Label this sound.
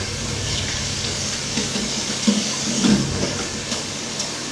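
sink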